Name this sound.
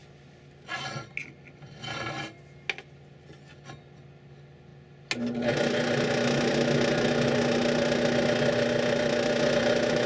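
drill press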